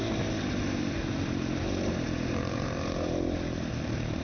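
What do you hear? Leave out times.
KTM dirt bike engine on the move, revving up and down repeatedly as the bike rides across a rough field. It starts quieter.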